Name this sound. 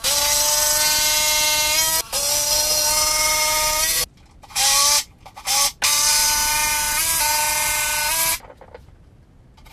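drill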